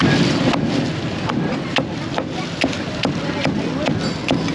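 A cleaver chopping on a chopping board in a steady rhythm of sharp strikes, about two a second, over background voices.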